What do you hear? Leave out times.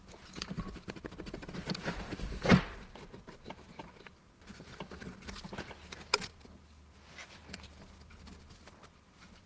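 Small clicks, taps and scrapes of hands and a screwdriver working on the old metal housing and wiring of an antique electric machine.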